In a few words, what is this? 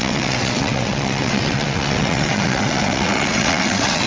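freight train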